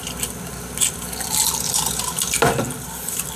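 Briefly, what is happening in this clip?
Eating and drinking at a table: chewing.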